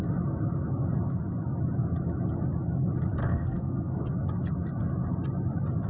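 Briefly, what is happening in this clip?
Steady low engine and road rumble heard from inside a moving car's cabin, with scattered light clicks and rattles.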